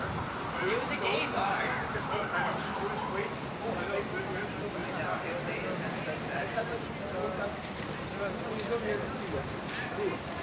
Montreal: St-Laurent (1601 block) - St-Laurent (1601 block)
equipment used: Panasonic RR-US750
It's winter. The sun will set in about an hour or so.
Montreal, QC, Canada, 9 January 2009